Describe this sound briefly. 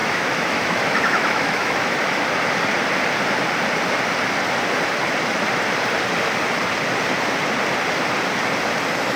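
Fast-flowing shallow stream rushing over stones, a steady, even rush of water.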